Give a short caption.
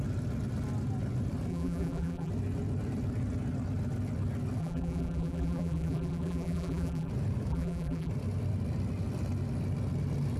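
Drag race car engine idling steadily with a deep, even note.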